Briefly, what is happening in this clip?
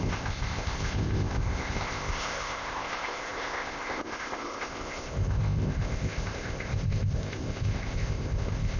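Wind buffeting an action camera's microphone as a skier runs downhill at about 50–55 km/h, with the hiss of skis sliding over hard-packed groomed snow.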